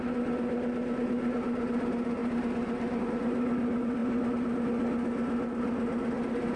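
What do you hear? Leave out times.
Stainless-steel soybean cracker and hull separator running steadily, its motor giving a constant, unchanging hum.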